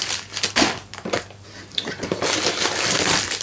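Plastic parts bags crinkling and rustling as they are handled, with a sharp click about half a second in.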